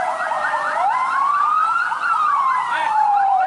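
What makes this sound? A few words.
siren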